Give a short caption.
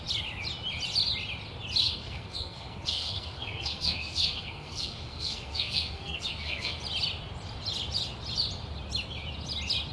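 Birds chirping.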